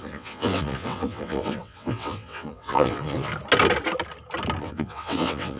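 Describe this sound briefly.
Handline fishing gear being handled in a wooden boat: the plastic handline spool turned and line let out.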